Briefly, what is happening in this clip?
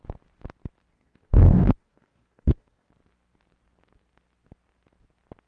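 Clicks and pops from the optical soundtrack of a 16mm film leader.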